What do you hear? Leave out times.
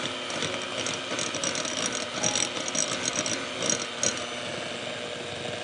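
Electric hand mixer running, its two steel beaters whirring through soft cookie batter of creamed butter and egg in a glass bowl.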